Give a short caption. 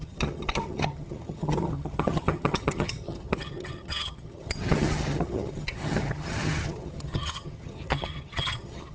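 Open-end spanner clicking and clinking against the metal rotor-housing bolts of a lobe pump as the bolts are loosened and turned out: irregular metal taps and rattles, with a few short rubbing noises.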